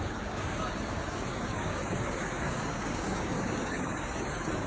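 Tsunami floodwater rushing through a street: a steady, even rushing of water.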